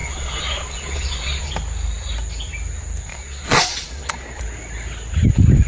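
A single sharp crack of an air-rifle shot about three and a half seconds in, with a short ring after it. A couple of low thumps follow near the end, over a steady low rumble.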